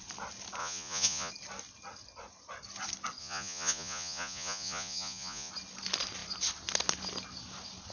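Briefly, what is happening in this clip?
Airedale terrier barking over and over in a steady series, a search-and-rescue dog's bark alert.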